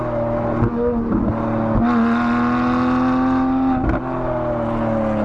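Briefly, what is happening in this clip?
Porsche 718 Cayman GT4's naturally aspirated 4.0-litre flat-six, modified for sound and recorded by an external microphone, pulling up through the revs on track.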